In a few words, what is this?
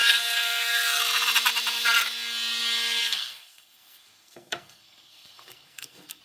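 oscillating multi-tool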